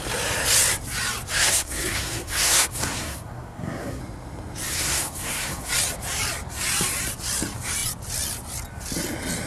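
A carbon fishing pole being slid back through the angler's hands, a string of faint rubbing and rustling strokes, roughly one or two a second.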